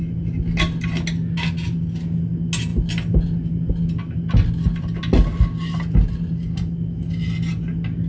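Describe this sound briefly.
Metal parts of a UFP A-60 trailer brake actuator (cast master cylinder, bracket and steel housing) clinking and knocking together as they are handled and fitted. There are two busy spells of clinks, some ringing briefly, with a quieter stretch between, over a steady low hum.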